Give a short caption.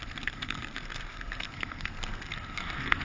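Skis running through deep powder snow.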